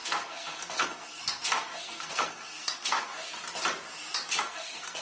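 Homemade twin-cylinder compressed-air engine running very slowly, around 45 RPM: a steady rhythm of sharp metallic clacks, about two or three a second, over a hiss of air.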